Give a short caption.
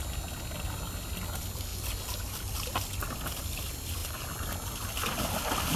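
A garden hose stream trickling steadily into a plastic wading pool while a dog paws and snaps at the water, splashing it about.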